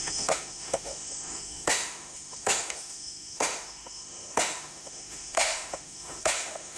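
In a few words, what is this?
wood chopping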